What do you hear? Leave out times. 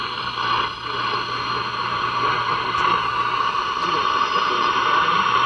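A General Electric C-510a tube radio's speaker giving out a steady hiss of static with a low hum underneath while its IF transformers are being aligned.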